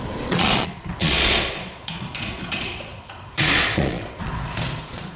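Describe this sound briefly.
About six sharp clicks and knocks, each dying away quickly: a duplex wall outlet and screwdriver being handled and the outlet screwed into its metal wall box.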